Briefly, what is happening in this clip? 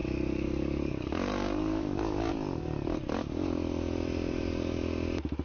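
Yamaha Raptor 700's single-cylinder engine revving up and down under throttle as the ATV is ridden, its bald tires spinning on grass without traction.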